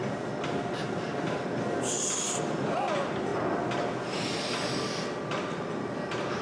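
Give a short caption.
A weightlifter's forceful breaths through the mouth during barbell bench press reps: three hissing exhales.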